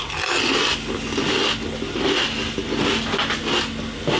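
A person chewing a mouthful of Pringles crisps: irregular soft crunches, roughly two a second.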